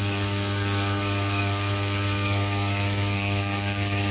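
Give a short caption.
A motor running at a constant speed: a low, even drone that does not change.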